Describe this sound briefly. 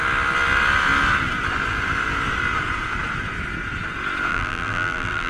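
Dirt bike engine running under the rider, its pitch rising and falling with the throttle.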